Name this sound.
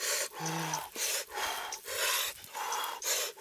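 breathing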